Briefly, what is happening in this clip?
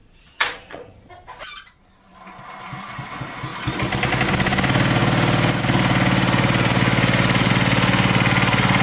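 Scattered knocks and clicks with chickens clucking.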